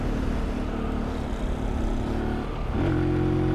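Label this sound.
motorcycle engine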